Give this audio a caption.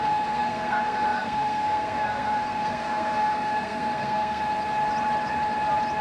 Soundscapes > Nature
Above a hydroelectric dam, mostly the whirr of the generator, but also some geese, swallows, and robins. Occasionally a vehicle goes by and enters a gage.